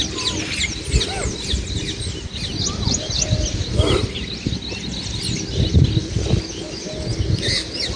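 Many small birds chirping at once, a dense run of quick high chirps that overlap. A low rumble runs underneath, and a single thump about five and a half seconds in is the loudest sound.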